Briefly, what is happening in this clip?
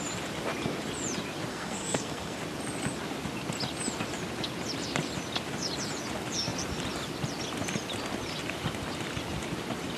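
Hoofbeats of a black Tennessee Walking Horse mare moving at a gait under saddle on sandy arena footing: a steady run of soft, muffled hoof falls.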